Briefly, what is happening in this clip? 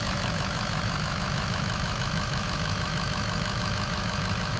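The 2003 Ford F550 service truck's engine idling steadily.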